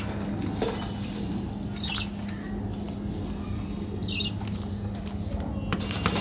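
Plastic candy wrapper rustled and handled, with a few clicks as packets are set down on a table near the end, over a steady low hum. Birds chirp briefly now and then in the background.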